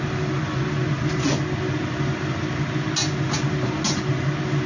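A steady mechanical hum, with four sharp clicks and knocks as a lower kitchen cabinet is opened and things inside it are handled.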